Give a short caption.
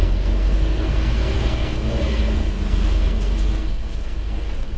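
Scania OmniCity double-decker bus heard from inside the passenger saloon while under way: a steady diesel engine drone and road rumble.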